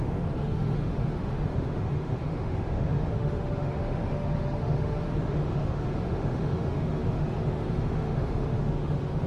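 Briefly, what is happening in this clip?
Interior noise of a Ferrari F12berlinetta cruising at speed on a motorway: a steady low rumble of road and engine, with faint V12 engine tones drifting slowly up and down in pitch.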